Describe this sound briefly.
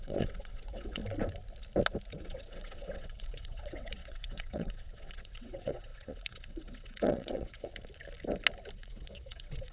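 Water sloshing and gurgling around an underwater camera, with many scattered sharp clicks and crackles.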